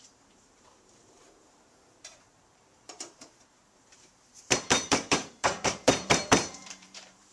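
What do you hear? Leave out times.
Small metal carburetor parts and their dip basket clinking against the can as they are lifted out of a can of carburetor parts cleaner: scattered single clinks.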